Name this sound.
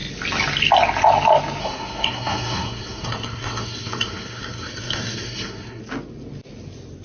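pouring coffee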